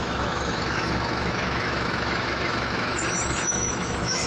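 Diesel engine of a mobile crane running steadily with a low rumble while the crane hoists a boat's mast upright. A thin high tone joins in about three seconds in.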